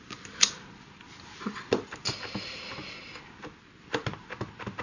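Small clicks and taps of a clear acrylic stamp block being pressed onto card stock and lifted off again, with one sharp tap about half a second in.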